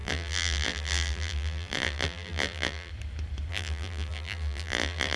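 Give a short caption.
Consumer fireworks going off.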